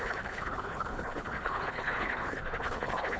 Unnamed Road, Czechia - Frogs of the sedimentation pond of Počerady Power station
Recording of frogs chorus around noon-with the Zoom H6, simultaneously above and underwater (hydrophone). It was first time I have heard frogs in this industrial lake.